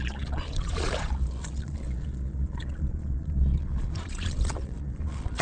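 Wind rumbling on the microphone, with a few short wet squelches and clicks of hands working in soft tidal mud.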